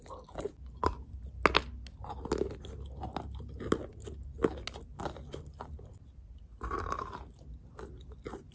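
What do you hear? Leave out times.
Biting and chewing a lump of chalk coated in clay: many irregular sharp crunches and crackles as the chalk breaks between the teeth.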